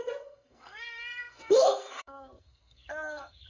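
A domestic cat meowing repeatedly, several meows in a row, the loudest about one and a half seconds in.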